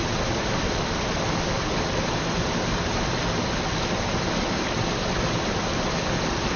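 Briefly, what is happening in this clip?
Steady rushing noise of running water, unbroken and even.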